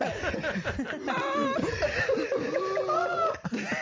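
Several people laughing and chuckling together, their voices overlapping.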